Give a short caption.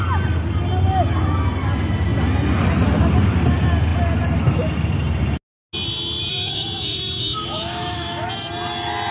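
Scooter and motorbike engines and road traffic, with people shouting and calling out over them.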